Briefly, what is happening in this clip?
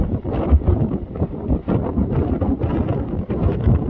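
Strong storm wind gusting and buffeting the microphone, a heavy rumbling noise that swells and dips.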